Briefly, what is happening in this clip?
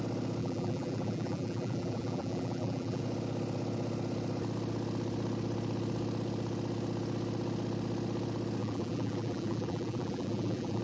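Small plane's engine and propeller droning steadily in cruise, heard from inside the cabin.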